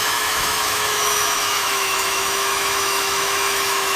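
Electric drill boring into a plastered masonry wall, its motor running with a steady whine.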